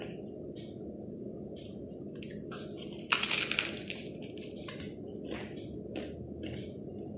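Crisp baked za'atar manoushe flatbread crunching and crackling in short bursts, loudest about three seconds in, over a steady low hum.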